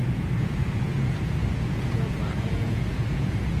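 Steady low drone of a jet airliner's cabin in flight, the constant engine and air noise heard from a passenger seat.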